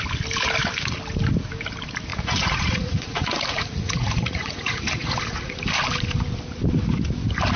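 Hands groping and digging in mud and shallow muddy water: irregular wet squelches and splashes, with heavier sloshes about one and a half seconds in and again near the end.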